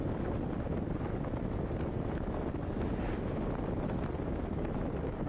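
Steady wind buffeting a microphone mounted on the outside of a moving Rover 220, with tyre and road noise underneath.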